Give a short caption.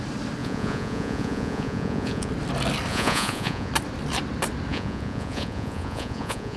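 Busy restaurant background noise.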